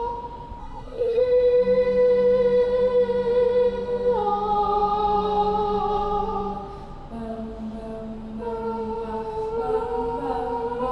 loading... - 2 students singing in a hall
מחוז ירושלים, ישראל, 30 April 2018, 12:40